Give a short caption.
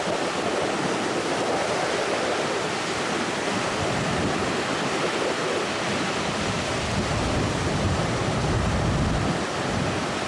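Wind buffeting the microphone in irregular low rumbling gusts over a steady rushing noise.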